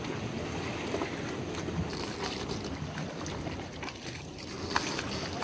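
Steady wind noise on the microphone over moving sea water, with a few light knocks, the sharpest about four and a half seconds in.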